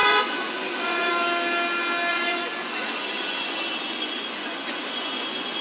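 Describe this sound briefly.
Vehicle horns honking in jammed traffic.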